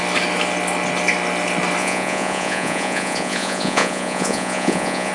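Aquarium water circulation running steadily: an even rush of moving water with a constant low hum from the pump, and a few faint ticks.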